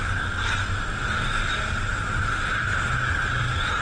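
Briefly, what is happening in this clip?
Electric 1:10 RC touring cars running laps on an indoor track.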